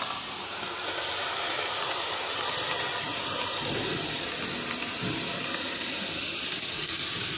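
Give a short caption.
N-gauge model of a Kintetsu 12410 series four-car train running on model track, a steady whirring hiss of its motor and wheels.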